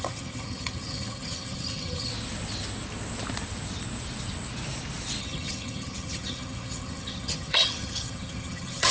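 Two sharp wooden knocks near the end, about a second apart, as a machete strikes a wooden stake set in the ground, over a faint background with a few high insect or bird chirps.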